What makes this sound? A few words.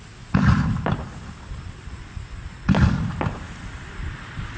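fireworks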